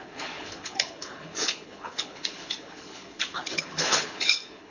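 A person eating noodle soup close to the microphone: slurping noodles and broth, with chopsticks clicking against a ceramic bowl.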